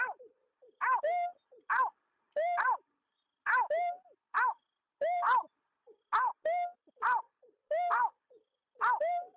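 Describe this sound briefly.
Call of the paddy-field bird known locally as berkik or beker (punguk): short, falling 'aw' notes repeated rapidly.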